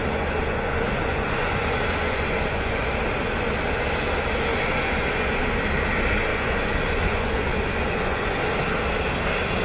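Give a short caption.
Steady, even rumble of bulk-handling machinery: the conveyors of an iron ore stacker-reclaimer and ship loader running.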